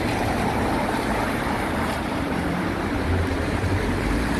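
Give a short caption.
Traffic on a wet street.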